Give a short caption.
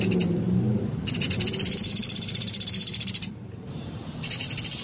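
Sunda pygmy woodpecker (pelatuk beras) giving a series of fast, dry, rattling trills. There are about six bursts.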